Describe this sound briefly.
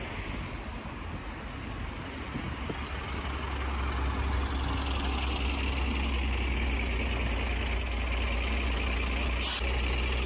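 Diesel engine of a Plaxton-bodied single-deck bus growing louder as the bus comes up close and passes.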